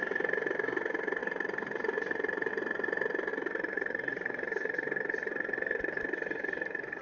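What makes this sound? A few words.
model locomotive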